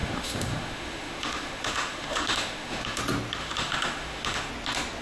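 Typing on a keyboard: an irregular run of light key clicks, a few at first and then several a second.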